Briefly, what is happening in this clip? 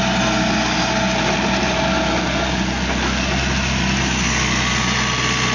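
Hyundai R555-7 mini excavator's diesel engine running steadily while the machine works its boom and tracks.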